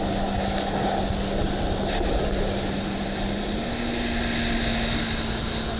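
Motorboat engine running at speed with wind and water rush. Its steady tone steps up slightly in pitch about three and a half seconds in, and there is a single short knock about halfway through.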